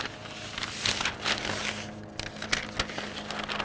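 Butcher paper rustling and crinkling as it is folded and wrapped around a smoked brisket.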